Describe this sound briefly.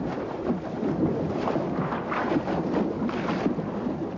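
Water splashing and churning in repeated surges as a great white shark thrashes at the surface.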